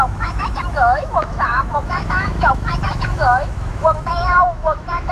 Speech > Solo speech
Áo Bo Đi, 2 Cai 160; Quần Tây An 1 Cái 80, 2 Cai 150; Quần Sọt 1 Cái 80, 2 Cái 150;
Woman sell clothes say 'Áo bo đi, 2 cai 160; quần Tây An 1 cái 80, 2 cái 150; quần sọt 1 cái 80, 2 cái 150; quần Tây Âu, Quần kaki, quần jean ngán, quần jean dài, áo thun, áo somi đủ loại. Record ué iPhone 7 Plus smart phone 2026.01.15 17:28
business, clothes, female, sell, viet, vioce, woman